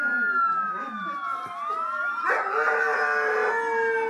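Emergency vehicle sirens wailing in several overlapping, slowly falling glides, with an Alaskan malamute howling along to them. The howl is held long and steady from a little past halfway.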